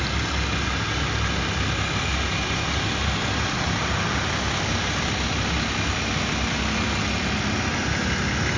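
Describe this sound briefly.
Diesel intercity bus engines running at idle.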